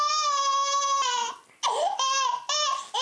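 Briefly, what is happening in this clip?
Infant crying hard from its first vaccination shots: two long, high-pitched wails.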